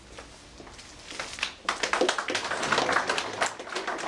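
Audience clapping: after a quiet stretch of room noise, many hands start clapping together about two seconds in and keep on.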